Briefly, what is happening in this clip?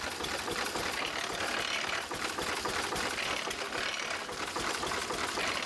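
Small hopper-cooled stationary engine running steadily, belt-driving a reciprocating water pump, with a fast mechanical clatter and pumped water splashing into a barrel.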